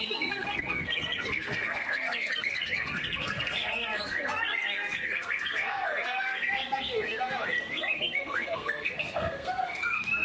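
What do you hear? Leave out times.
White-rumped shama (murai batu), a ten-month-old male, singing a fast, varied stream of whistles, trills and chirps without a break, with other birdsong overlapping it.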